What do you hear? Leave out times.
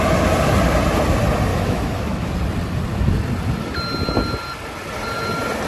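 Caterpillar TL642C telehandler's diesel engine running steadily as it drives.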